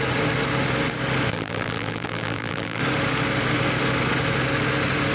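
Motorcycle engine running at low, steady revs, with one brief click about a second in.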